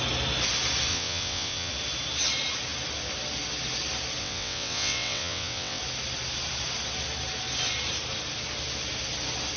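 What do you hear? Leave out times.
Woodmaster square-bracket cutting and drilling machine running.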